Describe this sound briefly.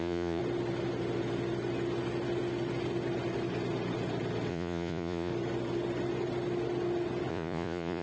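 Engine of a sand-pumping dredge boat running steadily at constant speed, a loud continuous hum.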